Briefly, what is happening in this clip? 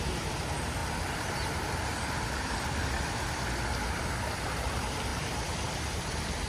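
Road traffic on a city street.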